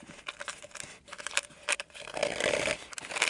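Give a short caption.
A small sample packet of Bucked Up pump powder being handled and torn open by hand: faint crinkling and crackling of the wrapper.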